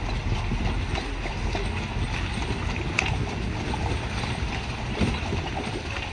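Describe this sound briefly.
A carriage horse's hooves clip-clopping steadily on a wet paved street as it pulls a horse-drawn carriage, a rapid run of sharp hoof strikes over a low rumble.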